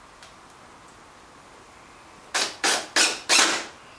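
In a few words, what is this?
power drill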